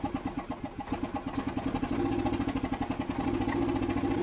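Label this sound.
golf cart engine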